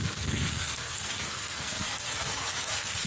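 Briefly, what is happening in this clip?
Heavy rain pouring down steadily, with a dense, even hiss of drops on wet pavement and roofs.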